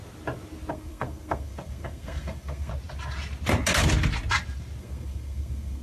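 A door opening and banging shut: a series of light clicks, then a loud clatter of knocks about three and a half seconds in and one more a little under a second later.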